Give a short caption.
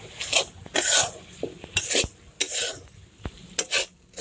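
A flat spatula stirring and scraping tomatoes, onions and chicken parts around a metal kadai, about six scraping strokes with small clicks, over a light sizzle of the frying food.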